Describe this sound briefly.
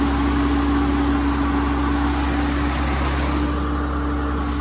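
Container fork truck's diesel engine, just started, picking up to a steady idle.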